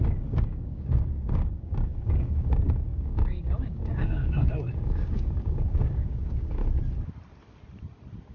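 Truck cabin noise while driving on a wet mountain road: a loud, low rumble of engine and tyres with many small knocks and rattles. About seven seconds in it drops away sharply to quieter wind noise outdoors.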